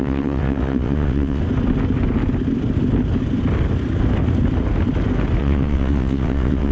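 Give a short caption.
Dirt bike engine running steadily under way over a gravel track.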